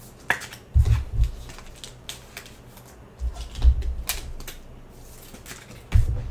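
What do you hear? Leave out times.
Trading cards being handled and set down on a table: scattered light clicks and flicks with a few dull thumps.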